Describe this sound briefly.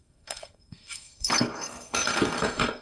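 Metal clicks and clinks from a Young Manufacturing chrome AR-15 bolt carrier group being taken apart by hand as the firing pin comes out.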